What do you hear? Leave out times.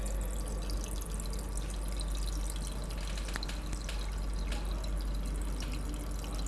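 Water trickling and dripping steadily from a USB mini fish tank's tap-shaped spout back into the tank as its small pump circulates the water.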